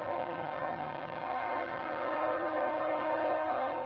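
Diesel freight locomotive's air horn sounding one long blast, several notes held together as a chord, cutting off about four seconds in, with the train's rumble underneath.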